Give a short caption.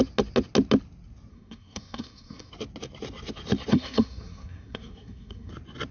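Husqvarna hatchet blade shaving a wooden stick, carving a spoon.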